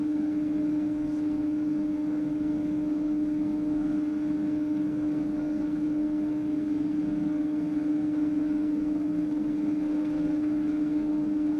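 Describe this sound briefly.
Steady cabin noise inside a Boeing 777-200 airliner on the ground before takeoff: an even rumble with one strong, constant low hum and a fainter tone above it, unchanging throughout.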